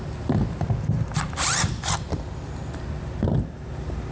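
Cordless drill/driver and loose screws being handled after the vent-cap screws are backed out: scattered clicks and rattles, then a single heavier thump about three seconds in as the drill is set down on the roof.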